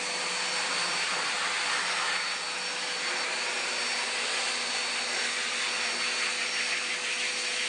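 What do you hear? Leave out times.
Hose-fed pet grooming blow dryer running steadily, a loud even rush of air from its nozzle with a few high steady tones from the blower motor.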